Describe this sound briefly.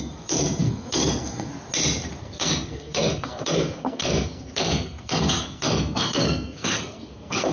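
Hammer striking a steel chisel, chipping out a groove in a brick wall to chase a channel for wiring.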